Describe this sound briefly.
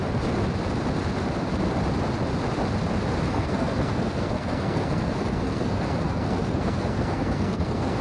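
Steady, loud wind rush buffeting the microphone, mixed with engine and road noise from a vehicle travelling at road speed.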